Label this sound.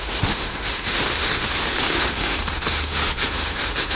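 zipper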